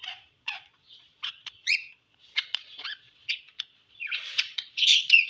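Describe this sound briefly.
Budgerigars chirping.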